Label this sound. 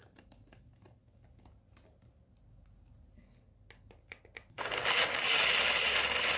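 blender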